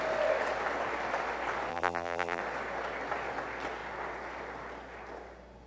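Church congregation applauding a baptism; the clapping dies away near the end.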